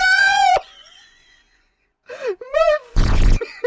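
A loud, high-pitched voice held as a cry for about half a second, fading away. After a short pause there is a brief voiced sound and then, about three seconds in, a harsh buzz lasting half a second.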